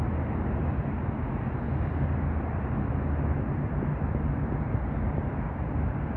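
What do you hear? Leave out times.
Steady low outdoor rumble with a faint hum, with no separate events standing out.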